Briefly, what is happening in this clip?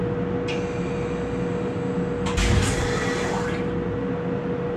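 M7 rail car toilet flushing.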